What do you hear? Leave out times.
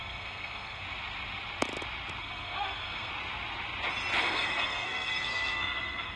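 Horse-race TV broadcast heard through a television speaker.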